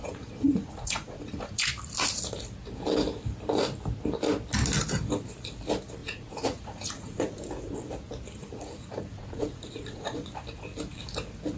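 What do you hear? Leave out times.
Close-miked eating sounds: crunchy bites into raw cucumber and chewing, with small wet mouth clicks in between.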